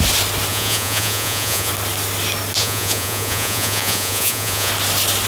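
Close-up handling of a knitted wool stuffed bunny: a soft thump at the very start, faint rustling and squeezing of the knitted fabric, and one sharp click about two and a half seconds in, over a steady low hum.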